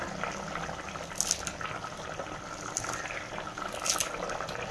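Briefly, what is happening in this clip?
Mutton leg curry bubbling at a boil in an aluminium pot, with a few faint pops.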